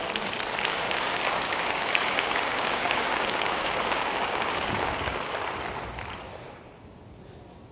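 A large audience applauding, a dense spatter of clapping that builds at the start and dies away about six and a half seconds in.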